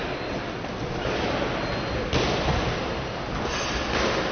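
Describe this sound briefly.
Boxing gloves landing in sparring: irregular thumps and slaps of punches on gloves and headgear, echoing in a large gym hall over background voices, with a few brief high squeaks.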